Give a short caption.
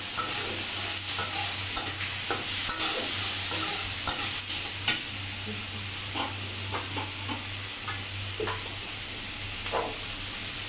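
Potato sticks, onion and green chilies frying in hot oil in a black kadai, sizzling steadily, while a metal spatula scrapes and clinks against the pan as they are stirred.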